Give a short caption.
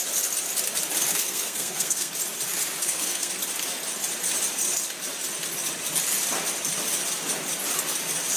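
A running cartoning machine, giving a dense, steady clatter of small metallic clicks from its conveyors and mechanism.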